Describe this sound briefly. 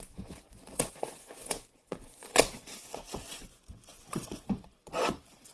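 Plastic shrink wrap on cardboard trading-card boxes being slit with a folding knife, torn and crumpled, crinkling in irregular bursts. Cardboard boxes are handled and set down, giving a few sharp knocks.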